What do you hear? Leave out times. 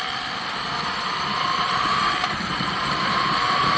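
Moto Guzzi V85TT's air-cooled transverse V-twin pulling as the bike accelerates, with wind noise, getting steadily louder. A whine climbs in pitch a few times.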